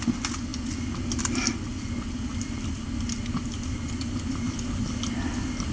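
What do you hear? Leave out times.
A cat's close, steady purring: a continuous low rumble with a few faint clicks over it.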